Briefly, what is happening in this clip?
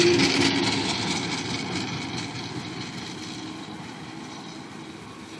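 A Sydney Trains Waratah (A set) double-deck electric train accelerates away from the platform and past the camera. The traction motors whine, rising in pitch, under the building running noise.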